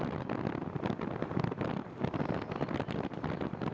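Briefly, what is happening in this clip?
Wind buffeting a microphone while cycling: a steady rough rush with frequent crackling gusts.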